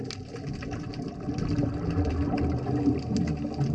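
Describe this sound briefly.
Underwater water noise picked up by a diving camera.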